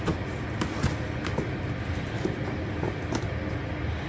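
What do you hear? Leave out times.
A flat-bladed scraper dragged in short, irregular strokes over the back of a plastic door moulding, scraping off old sealer.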